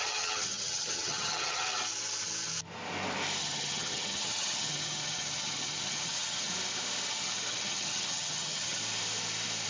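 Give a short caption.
Band saw running and cutting along a wooden strip.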